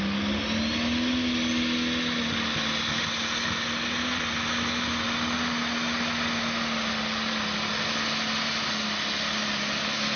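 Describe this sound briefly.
John Deere super stock pulling tractor's turbocharged diesel engine at full throttle under load on the sled.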